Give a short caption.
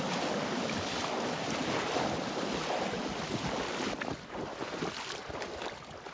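Legs in waders wading through a shallow, flowing river, water splashing and rushing around them.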